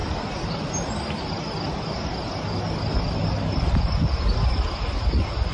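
Rushing of a brown, flood-swollen river heard from a distance as a steady wash, with faint steady insect chirring above it. A low, uneven rumble grows louder over the last few seconds.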